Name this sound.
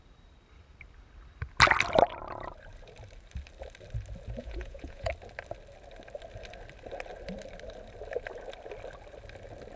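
underwater water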